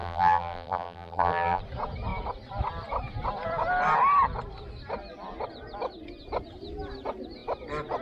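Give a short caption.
A flock of birds calling, many short honking calls overlapping one after another.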